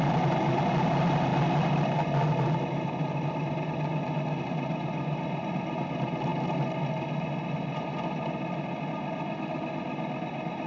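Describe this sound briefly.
Motorcycle engine running at low speed in slow city traffic, as picked up by the bike's dash cam, with road and traffic noise.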